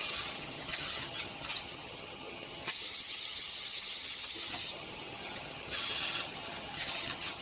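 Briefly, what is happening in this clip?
Vertical form-fill-seal packing machine running.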